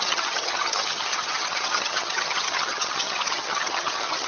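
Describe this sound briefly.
A dense mass of farmed eels feeding at a block of paste feed, churning the water in a constant wet splashing full of small sharp splashes and crackles.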